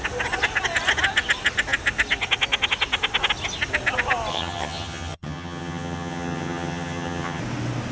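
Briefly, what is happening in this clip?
Inca terns calling.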